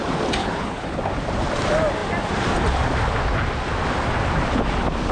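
Wind buffeting the microphone over water rushing and splashing along the hull of a J/70 sailboat moving fast in a strong breeze.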